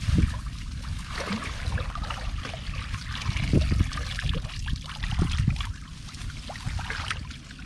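Shallow floodwater sloshing, trickling and dripping in irregular surges as a person wades through it and works a woven bamboo basket through the water.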